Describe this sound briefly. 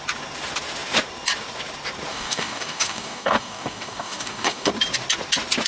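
Hand tools working on the metal underside of an engine.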